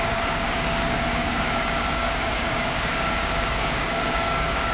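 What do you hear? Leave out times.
Sand dewatering screen running, its two vibration motors shaking the wet sand deck: a loud, unbroken mechanical din with a steady whine over it.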